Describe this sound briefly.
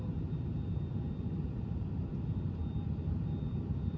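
Cabin noise of a Cessna Citation XLS business jet in flight: a steady, loud low rumble of airflow and its two rear-mounted Pratt & Whitney Canada PW545 turbofans, with a faint, steady high engine whine on top.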